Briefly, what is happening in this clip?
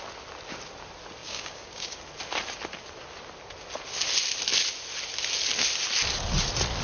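Dead dry grass being pulled up and bunched by hand for a tinder bundle.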